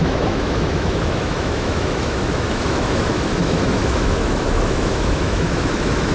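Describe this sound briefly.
Wind on the microphone over sea waves washing, a steady rushing noise with a few louder swells.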